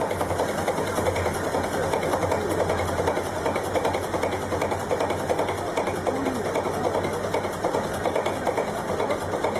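Old multi-cylinder marine diesel engine running steadily with a rapid, even mechanical clatter.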